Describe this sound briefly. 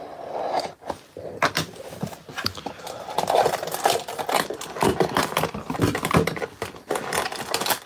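Shrink-wrapped trading card packs and their cardboard hobby box being handled, with plastic wrap crinkling and tearing among light taps and clicks.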